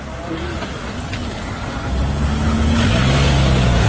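A car engine accelerating. The sound grows louder over the second half, and the engine note rises and then eases near the end.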